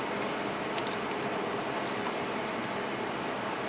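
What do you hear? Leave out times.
Insects trilling outdoors: a steady, high continuous buzz.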